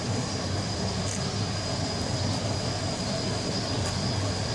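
Shay geared steam locomotive working up the line at close range: a steady, dense rumble of exhaust and running gear with no clear break or beat.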